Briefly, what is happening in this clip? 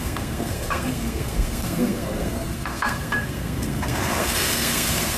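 Food sizzling on a steel teppanyaki griddle.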